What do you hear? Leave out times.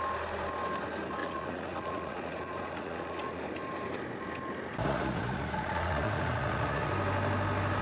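Diesel engine of a Case crawler machine running steadily.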